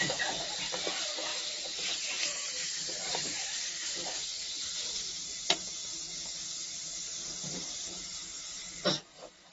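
Minced chicken keema frying faintly in a metal pot, sizzling as a wooden spatula stirs and scrapes it. There is one sharp click about five and a half seconds in, and the sound cuts out near the end.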